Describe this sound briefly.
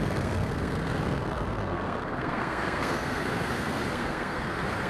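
Wind rushing over a model airplane's onboard camera in flight.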